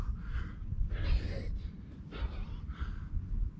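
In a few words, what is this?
breathing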